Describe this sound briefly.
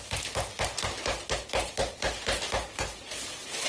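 Palms patting and slapping jowar (sorghum) rotti dough flat on a flour-dusted slab. A few sharp slaps come first.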